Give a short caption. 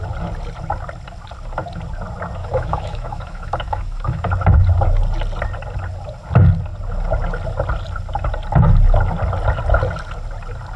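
Kayak paddling: water splashing and swishing off the paddle blades in irregular strokes, broken by about eight sharp knocks.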